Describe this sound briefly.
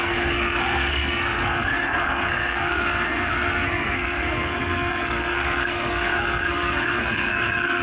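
Shop-vac-powered carpet extractor motor running steadily with a constant hum.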